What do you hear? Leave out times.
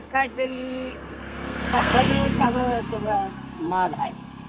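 A man talking, with a motorcycle passing on the road.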